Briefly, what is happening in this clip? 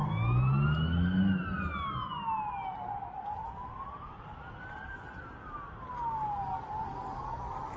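Emergency vehicle siren wailing.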